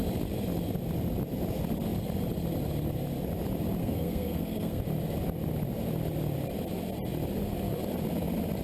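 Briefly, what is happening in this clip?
Dirt bike engine running on a trail ride, heard loud from a helmet-mounted camera.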